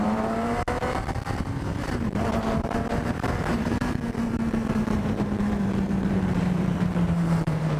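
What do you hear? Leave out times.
2007 Yamaha R6's inline-four through an aftermarket Leo Vince exhaust, heard from on the bike.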